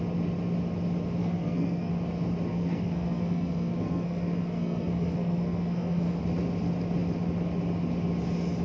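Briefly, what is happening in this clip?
An electric commuter train in motion, heard from inside the carriage: a steady low hum over rolling rail noise.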